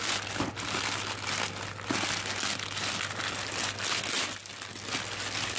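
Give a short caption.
Black plastic bag wrapping being handled, crinkled and torn open by hand.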